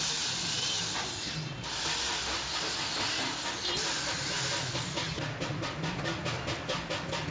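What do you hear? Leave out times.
Steady low rumble of road traffic.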